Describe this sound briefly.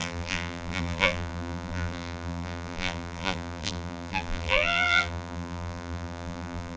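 Domestic cat giving a series of short meows.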